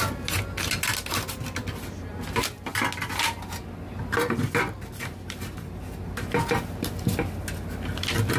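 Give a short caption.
Thin sheet of a hand-made cable-tray model being bent and pressed into shape by hand, making irregular crinkling and clicking.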